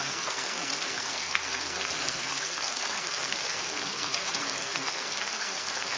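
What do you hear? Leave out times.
Steady sound of running water like a stream, unchanging throughout.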